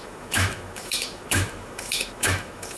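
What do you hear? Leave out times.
Spring-loaded desoldering pump (solder sucker) being cocked and fired again and again.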